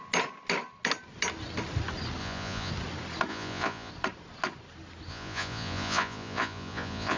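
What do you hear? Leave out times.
Cleaver blade striking lemongrass stalks on a thick wooden chopping board.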